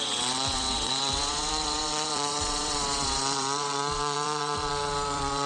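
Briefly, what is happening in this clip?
A 60 cc two-stroke petrol chainsaw with a 28-inch bar runs at full throttle, cutting through a thick log.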